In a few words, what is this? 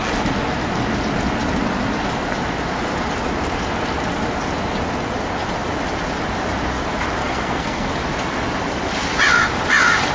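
crow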